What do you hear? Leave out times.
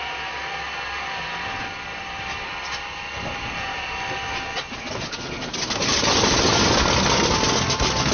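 Starter of a Corsair's Pratt & Whitney R-2800 two-row radial aircraft engine cranking it over with a steady whine on a cold start.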